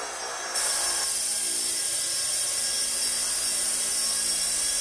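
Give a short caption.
Kyosho EP Caliber M24 electric RC helicopter in flight: a steady, high-pitched whine from its electric motor and rotors.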